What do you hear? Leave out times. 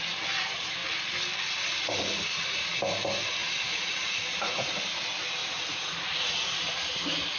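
Chopped onions sizzling in hot oil in an aluminium kadai, with a steady hiss.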